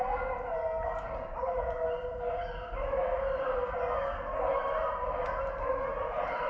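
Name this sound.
beagles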